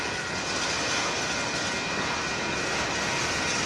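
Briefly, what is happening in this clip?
Covered hopper cars of a Union Pacific freight train rolling past close by: a steady rumble and rush of steel wheels on rail.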